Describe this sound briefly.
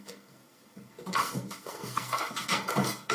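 Kitten's paws and claws skittering and scrabbling on the surface of an empty bathtub as it pounces on and bats a small toy.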